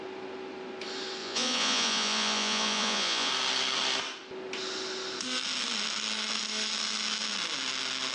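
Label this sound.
welder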